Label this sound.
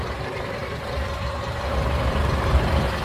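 truck engine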